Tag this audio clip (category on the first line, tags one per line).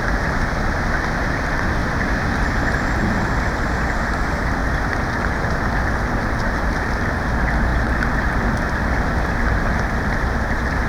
Soundscapes > Nature
nature
phenological-recording